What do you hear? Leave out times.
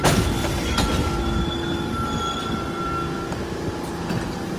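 R46 subway train rolling through the station.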